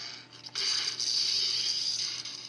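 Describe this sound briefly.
Lightsaber soundboard from a Star Trader build-your-own lightsaber playing through its speaker: a steady hum with two long bursts of loud hissing clash sound.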